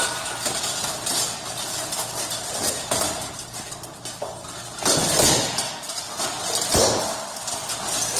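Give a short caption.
Plate-armoured fighters sparring: repeated sharp metallic clanks of weapons striking armour and a shield, with armour rattling as they move.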